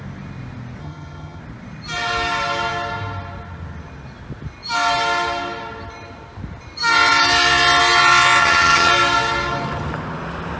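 Locomotive air horn sounding three blasts at steady pitch, a long one, a shorter one, then the longest and loudest, over a low rumble from the approaching train that grows near the end.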